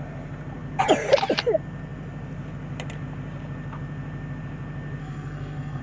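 Steady low drone of the car's engine and road noise heard from inside the cabin while driving. About half a second in, a person makes a short, loud burst of a vocal sound that lasts under a second.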